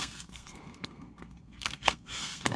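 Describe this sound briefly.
Folding knife slitting clear packing tape along the seams of a cardboard box, the tape tearing and the cardboard rustling as it is handled, in three spells of scraping and tearing.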